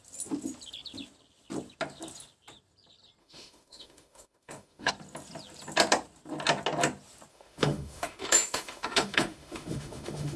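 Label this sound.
door latch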